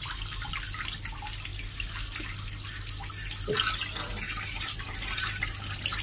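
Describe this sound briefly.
Water running and splashing steadily, with many small drips and drops ticking through it.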